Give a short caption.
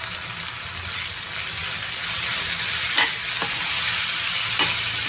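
Chopped tomatoes sizzling in hot oil in a stainless steel pan.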